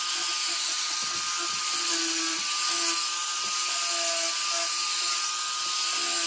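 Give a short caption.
A quick series of about ten sharp clicks.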